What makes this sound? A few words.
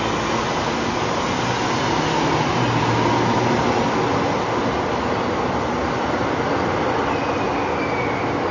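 vehicle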